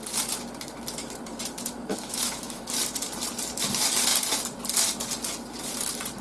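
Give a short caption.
Irregular crisp crackles and crunches from a large deep-fried breaded fry, chewed and broken apart with chopsticks on aluminium foil.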